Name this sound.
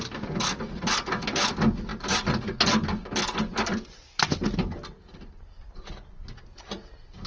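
ratchet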